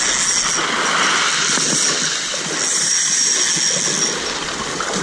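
Spinning reel being wound in several short spells, its gears giving a high, thin whir, over small waves washing onto a shingle beach.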